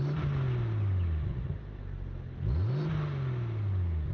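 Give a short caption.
A BMW M340i's B58 turbocharged straight-six is free-revved repeatedly at standstill through a Fi Exhaust valved cat-back. With the exhaust valves closed come three short blips. After a brief pause.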